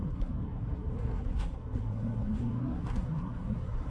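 Porsche 986 Boxster S's flat-six engine and road noise heard from inside the cabin while driving. It is a steady low rumble, with the engine note rising for a second or two in the middle.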